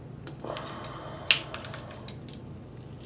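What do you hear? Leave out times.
Hands handling and scraping at the cardboard casing of an aerial firework shell.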